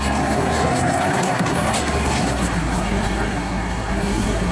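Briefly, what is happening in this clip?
Crawler bulldozer's diesel engine running hard under load as it pushes earth.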